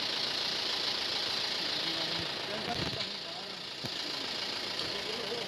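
Vehicle engines idling in a stopped convoy under a steady high hiss, with indistinct distant voices. Two sharp knocks come about two and a half and three and a half seconds in.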